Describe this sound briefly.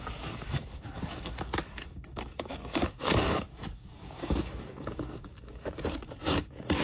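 Packaging and craft supplies being handled as a goodie bag is opened and unpacked: irregular rustling and scraping with scattered small clicks and knocks.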